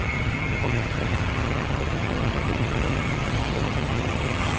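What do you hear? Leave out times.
Street traffic: a steady rumble of cars on the road.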